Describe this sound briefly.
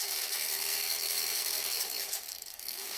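Electric sewing machine running steadily as it sews a line of topstitching along a fabric edge.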